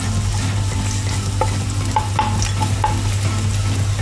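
Chopped garlic sizzling gently in olive oil in a pan while a wooden spatula stirs it, with four light taps of the spatula against the pan in the middle. A steady low hum runs underneath.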